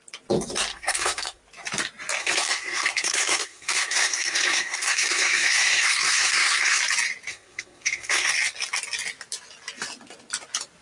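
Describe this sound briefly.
Cardstock and clear cellophane handled while a shaker card is put together.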